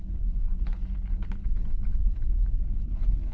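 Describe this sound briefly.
Low, steady street rumble of passing traffic, with a few faint clicks.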